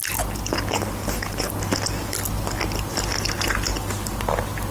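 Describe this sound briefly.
Close-miked chewing of a sushi roll with cucumber: wet mouth clicks, smacks and crunches at irregular intervals.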